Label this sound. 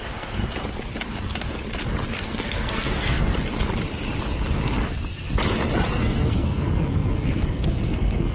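wind noise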